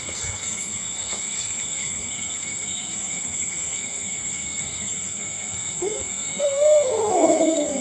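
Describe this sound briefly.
Steady high-pitched drone of crickets.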